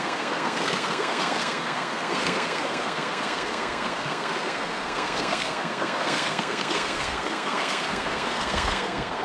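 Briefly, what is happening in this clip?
Water of a hill stream rushing steadily, an even noise that holds without a break.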